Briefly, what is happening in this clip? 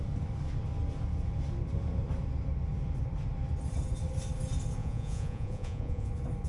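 Elizabeth Line Class 345 electric train running on the rails, heard from inside the carriage as a steady low rumble.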